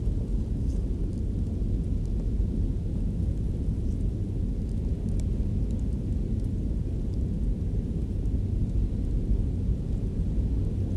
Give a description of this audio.
microphones in dried grass and the sound of roaring waters...